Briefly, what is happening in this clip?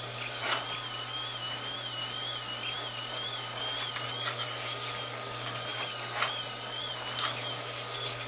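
Green Star Twin Gear juicer running, a slow masticating juicer: a steady motor hum under irregular crackling and snapping as its twin gears crush leafy greens pushed down the feed chute. A faint, high wavering whine comes and goes over the hum.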